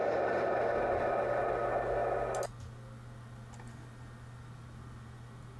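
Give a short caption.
The long reverb-and-delay tail of a man's voice from a monitored mic, ringing on and fading slowly.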